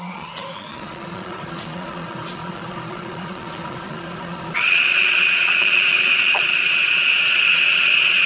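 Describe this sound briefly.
Craftsman 10-inch radial arm saw.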